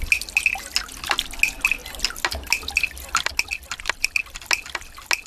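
Water dripping and plinking into a pool from decorative garden fountains: many irregular drops, several a second, each a short high plink.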